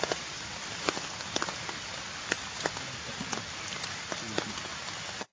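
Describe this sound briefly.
Rain pattering on leaf litter and foliage: a steady hiss with many small, irregular taps.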